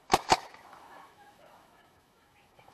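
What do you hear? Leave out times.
Paintball markers firing.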